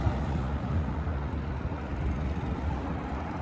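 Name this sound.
engine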